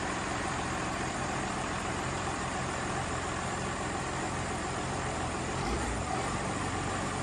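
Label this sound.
tractor engine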